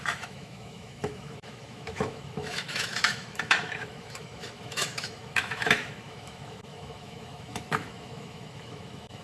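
Hard clam and scallop shells clacking against one another, a metal mesh strainer and the pan as they are handled and set into the broth: a scatter of sharp clicks, busiest in the middle, with a last pair near the end.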